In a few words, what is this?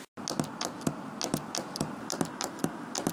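water tap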